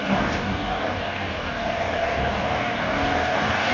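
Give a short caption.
Diesel engine of a Mack front-loader garbage truck with a McNeilus body, running as the truck pulls up close and growing gradually louder.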